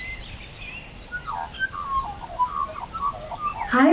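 Birds chirping and warbling quietly: a run of short chirps and gliding whistled notes, a few each second.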